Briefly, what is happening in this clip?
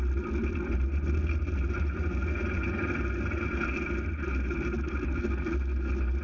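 Polaris RZR 800 side-by-side's twin-cylinder engine running steadily while the vehicle is under way.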